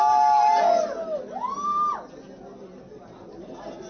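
A group of people cheering, with held shouts that die away about a second in, then one long call that rises and falls in pitch, then low chatter.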